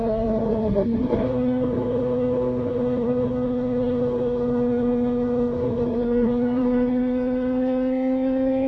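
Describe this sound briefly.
Suzuki GSX-R1000's inline-four engine running steadily under light throttle.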